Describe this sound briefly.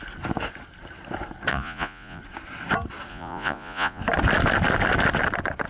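Irregular knocks and scrapes on an action camera strapped to a dog as the dog moves.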